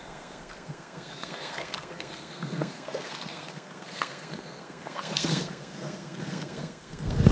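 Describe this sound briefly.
Fly line being stripped in by hand, a series of short soft hisses, over a steady wash of river noise.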